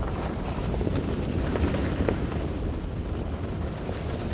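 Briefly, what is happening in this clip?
Wind buffeting the microphone while descending a groomed ski run: a steady low rumble, with the hiss of snow scraping under the rider swelling a couple of times.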